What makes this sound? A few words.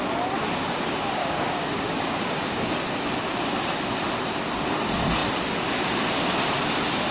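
ocean surf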